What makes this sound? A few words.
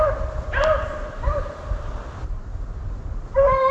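beagle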